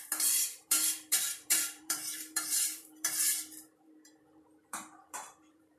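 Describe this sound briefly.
Scraping and rubbing strokes inside an empty, wet non-stick kadai on an induction cooktop.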